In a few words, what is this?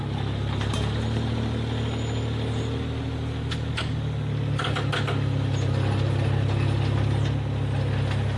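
dumper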